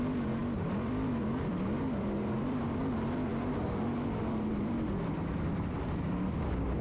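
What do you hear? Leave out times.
Dirt late model race cars' V8 engines running at slow pace under a caution flag.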